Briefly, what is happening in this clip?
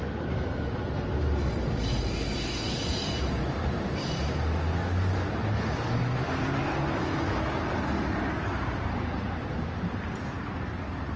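Commuter train running past on the tracks with a steady heavy rumble of wheels on rail.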